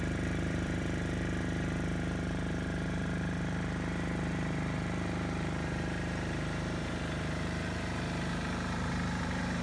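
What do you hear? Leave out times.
Single-cylinder, air-cooled, four-stroke KHD (Deutz) F1L210D diesel engine of a 6.5 kW military generator set running steadily, with no change in speed.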